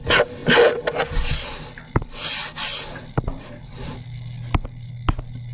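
Rubbing and rustling noises close to the microphone in the first half, then four sharp separate clicks, over a low steady hum.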